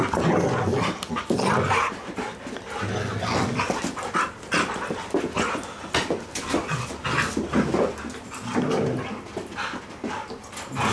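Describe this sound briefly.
Two dogs, a Norwegian Elkhound and a setter–Vizsla mix, play-fighting, with growls and barks coming in irregular bursts and quieter stretches between.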